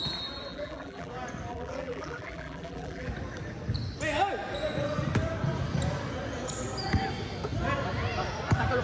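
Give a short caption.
A basketball bouncing on a hardwood gym floor during play, with voices calling out and echoing in the hall.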